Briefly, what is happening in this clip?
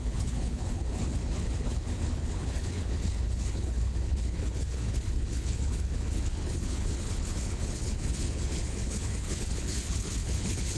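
Mixed freight train's cars rolling past at track side: a steady low rumble with wheels clicking over the rail.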